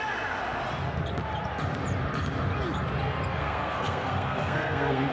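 Arena game sound during live basketball play: steady crowd noise in a large hall, with a basketball bouncing on the hardwood court.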